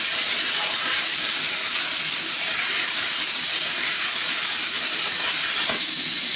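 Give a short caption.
ArcDroid CNC plasma cutter's torch cutting steel plate: a steady hiss of the plasma arc and its air flow.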